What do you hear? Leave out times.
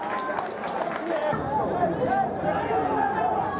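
Football spectators near the pitch talking and shouting over one another, several voices at once.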